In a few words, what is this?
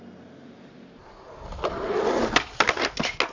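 skateboard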